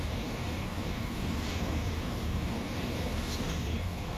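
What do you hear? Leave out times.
Diesel bus heard from inside its cab at highway speed: a steady, loud engine and road rumble, with occasional short knocks and rattles from the cab.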